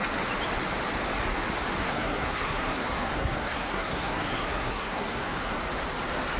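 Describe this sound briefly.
Steady rush of running water, with a few short low thumps now and then.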